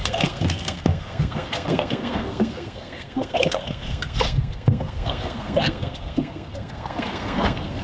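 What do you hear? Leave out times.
Water slapping and splashing against the hull of a drifting fishing boat, with a steady low rumble and frequent short knocks scattered through it.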